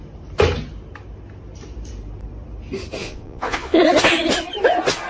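A single sharp thump about half a second in, then people laughing from about three and a half seconds in.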